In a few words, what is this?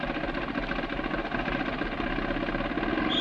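crowd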